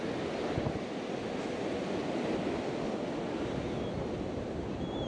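Ocean surf washing onto the beach, with wind on the microphone.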